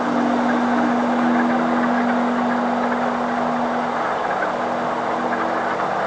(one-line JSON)
{"title": "Stockbridge, VT, USA - woodfrogs&wind", "description": "through an open window, a cool evening breeze plays a ukulele as a choir of woodfrogs sing along.", "latitude": "43.71", "longitude": "-72.73", "altitude": "476", "timezone": "Europe/Berlin"}